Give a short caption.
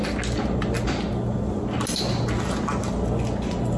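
Boiled crawfish shells cracking and crackling as they are peeled apart by hand, a scattering of sharp snaps.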